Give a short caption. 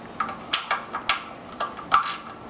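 Ratchet wrench and thin-wall socket clinking as they are handled and fitted onto the clutch's jam nut. A series of short, irregular metal clicks and clinks, several with a brief ring.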